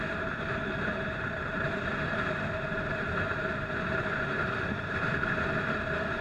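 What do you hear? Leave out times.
Motorcycle engine running steadily at freeway cruising speed, its pitch holding almost constant, with wind rushing over the helmet-mounted microphone.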